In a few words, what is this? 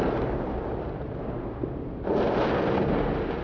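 burning matches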